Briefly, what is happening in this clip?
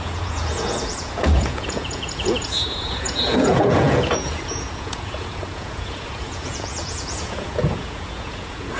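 Heavy sawn timber beams being shifted on a wooden trailer deck: wood knocking on wood.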